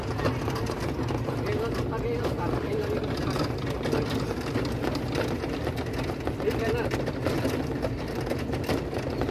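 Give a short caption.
Battery-powered electric tourist cart driving along a paved path: a steady low rumble of tyres and wind with a faint steady tone over it.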